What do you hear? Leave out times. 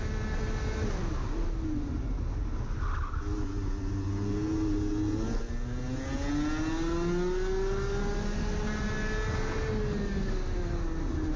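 Rotax Max Senior 125 cc two-stroke kart engine at racing speed, heard onboard.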